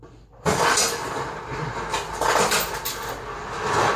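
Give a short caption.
Refrigerator freezer being opened and rummaged in for ice.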